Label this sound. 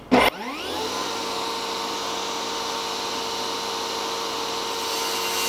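table saw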